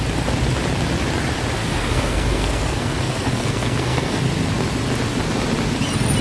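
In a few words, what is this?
rain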